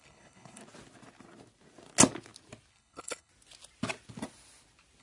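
Tape seal on a cardboard box being torn open: one short, sharp rip about two seconds in, amid quiet rustling of cardboard. Two softer knocks follow as the flap is opened.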